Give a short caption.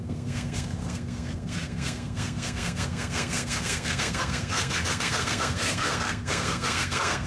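Wet bristle brush scrubbing the side of a Vans sneaker in rapid back-and-forth strokes.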